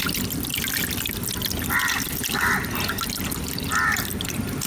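Water dripping and splashing from a hand net full of live molly fish as it is held over the pond and dipped back in: a run of small, irregular drips and splashes.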